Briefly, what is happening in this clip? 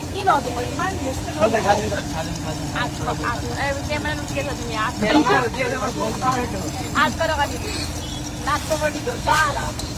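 Voices talking and chattering over a steady low hum and rumble of background noise.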